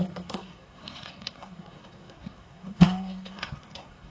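Steel military ammo can being handled and opened: metallic clicks and clanks from its latch and lid, with one sharp clank about three seconds in that rings briefly.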